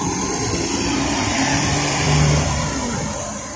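City transit bus passing close by and pulling away, its engine loudest about two seconds in, then fading as it drives off.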